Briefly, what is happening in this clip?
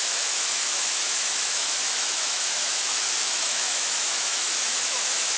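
Waterfall, a wide curtain of many thin falls beside a larger main fall dropping into a pool, giving a steady, even rush of water.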